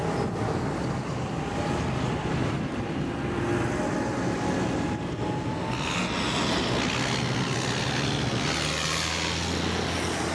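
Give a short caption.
Farm tractors driving past one after another, their diesel engines running with a shifting pitch and tyres on the road surface.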